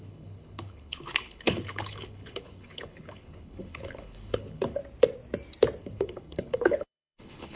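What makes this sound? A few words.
liquid pouring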